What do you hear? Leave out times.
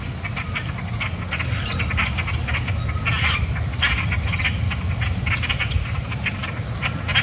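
A large flock of small dark birds perched in bare trees calling all at once, many short calls overlapping into a faint, continuous chatter, with a few higher chirps now and then. A low steady rumble runs underneath.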